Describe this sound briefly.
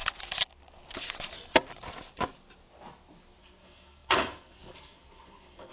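Handling noise: rustling with scattered knocks and clicks as the camera is moved and a violin and bow are picked up from the piano.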